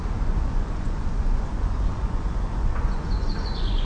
19:03 Lingen, Emsland - forest ambience near nuclear facilities
Landkreis Emsland, Niedersachsen, Deutschland, 26 April 2022